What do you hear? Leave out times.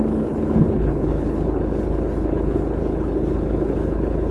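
Car running with a steady engine and road noise.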